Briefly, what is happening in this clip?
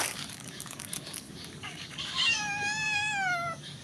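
Domestic cat meowing.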